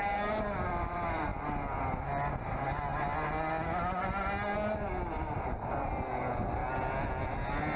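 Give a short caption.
100cc Parilla reed-valve two-stroke kart engine at racing speed, heard from the driver's seat.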